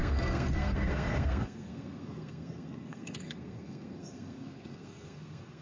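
Metal clutch parts clinking a few times as they are handled, over a low workshop rumble that cuts off abruptly about two seconds in, leaving a quieter background with a few more faint clinks.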